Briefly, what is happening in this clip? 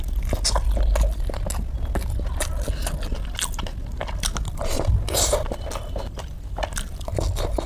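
Close-miked eating: crisp bites into fried food and wet chewing.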